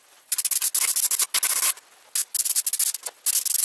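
Airbrush spraying paint onto a motorcycle helmet in about four short bursts of hiss, each half a second to a second long with brief gaps between. The hiss begins about half a second in.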